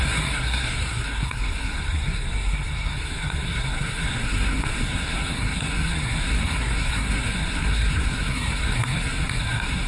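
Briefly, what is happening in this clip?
Royal Enfield single-cylinder motorcycle engine running steadily at cruising speed, with wind rush over a handlebar-mounted camera and a few sharp ticks.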